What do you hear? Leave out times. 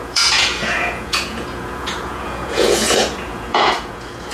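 Metal spoon clinking and scraping against a white ceramic soup bowl while soup is eaten, a handful of short sharp clinks.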